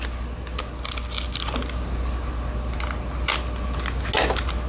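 Foil wrapper of a Pokémon card booster pack crinkling and crackling in the hands, in scattered sharp crackles, the loudest two a little after three and four seconds in.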